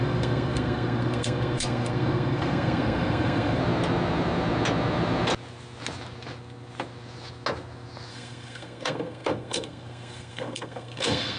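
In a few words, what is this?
workshop tools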